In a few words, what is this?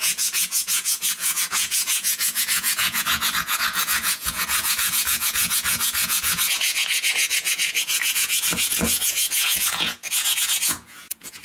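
scrubbing brush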